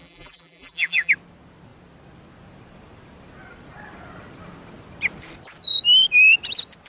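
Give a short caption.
A small songbird singing loud, rapid phrases of high gliding whistles and trills.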